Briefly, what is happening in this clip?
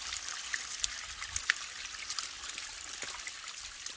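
Water trickling and splashing from the spout of a homemade cement garden waterfall into its stone basin, a steady patter of small drips and splashes.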